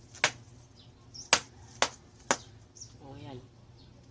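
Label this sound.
ice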